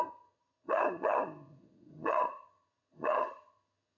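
Small dog barking: five sharp barks, two of them close together about a second in.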